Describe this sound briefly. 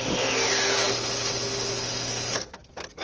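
Electric metal-cutting saw with an induction motor cutting 1-inch steel tubing into short pieces.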